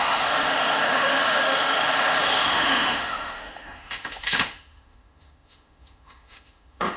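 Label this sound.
heat gun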